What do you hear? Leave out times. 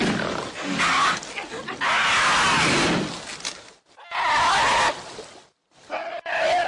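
A cougar and a brown bear snarling and growling at each other in a string of harsh bursts with short breaks.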